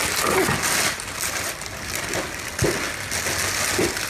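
Packaging rustling and crinkling in short bursts as a wrapped item of clothing is opened by hand.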